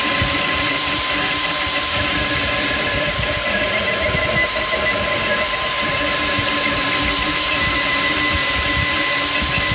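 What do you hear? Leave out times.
Cetus3D 3D printer printing the first layers of a part.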